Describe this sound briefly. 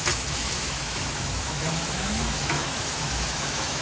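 Pork cubes sizzling as they fry in oil in an aluminium wok, later sautéing with onion, tomato and bell pepper.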